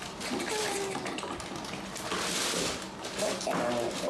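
Plastic toy packaging rustling as it is handled and cut with scissors, in two short bursts, the longer a little past halfway and a brief one near the end, with a faint child's voice early on.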